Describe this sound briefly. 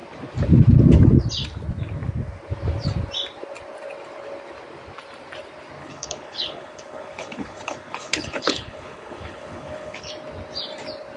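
Grey squirrel handling and chewing peanuts in their shells close by, with irregular crunches and knocks. Small birds chirp briefly now and then over a faint steady hum.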